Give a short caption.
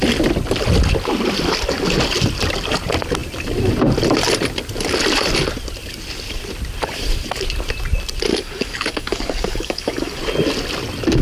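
Knocks, bumps and clatter of gear being handled aboard a plastic fishing kayak on the water, irregular throughout.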